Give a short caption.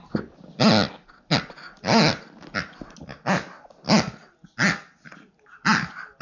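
A German shepherd puppy chewing a squeaky toy.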